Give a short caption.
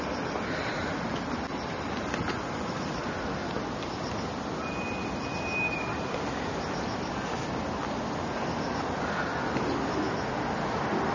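Steady, high-pitched chorus of insects chirring in the garden.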